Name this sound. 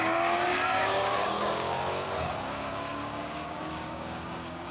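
car engine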